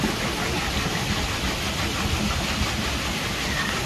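The two wooden water wheels of a historic double water mill turning under running water: a steady rushing and rumbling with no clear rhythm.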